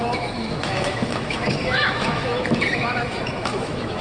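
A badminton rally: several sharp racket strikes on the shuttlecock and high squeaks of players' shoes on the court mat, over a background of crowd voices.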